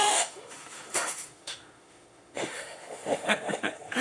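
Men laughing hard: a loud breathy burst at the start, then short cough-like bursts, a brief lull about halfway, and pulsing laughter again near the end.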